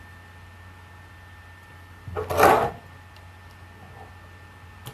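K'nex plastic pieces clicking as a part is fitted onto a model car: a faint click at the start, a louder burst of plastic snapping and rubbing about two and a half seconds in lasting about half a second, and a small click near the end.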